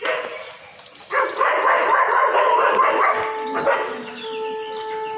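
Dogs barking and yelping in a loud, rapid flurry starting about one and a half seconds in. A steady pitched tone holds through the last two seconds.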